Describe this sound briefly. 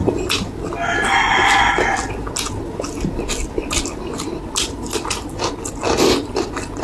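Close-up eating sounds: a person chewing mouthfuls of chicken biryani.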